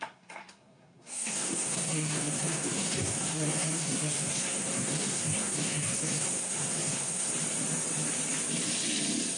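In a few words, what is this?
faucet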